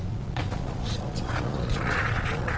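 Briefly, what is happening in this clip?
Skateboard clacking on concrete during ollie attempts.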